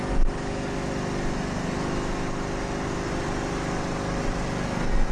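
An engine idling steadily at an unchanging pitch, with a few low thumps.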